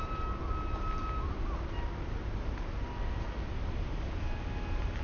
shinjuku gyoen gardens, tokyo - tinwhistler
Shinjuku, Tokyo, Japan